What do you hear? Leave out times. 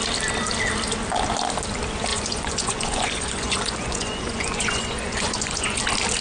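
Water running from a garden hose and splashing and dripping over a gutted whole fish as it is rinsed. The flow is faint.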